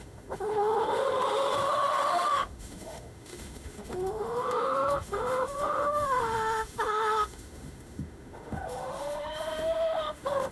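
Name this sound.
chicken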